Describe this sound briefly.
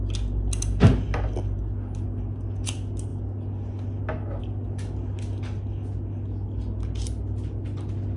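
Scattered small plastic clicks and taps as the parts of a Beyblade spinning top are handled and fitted together.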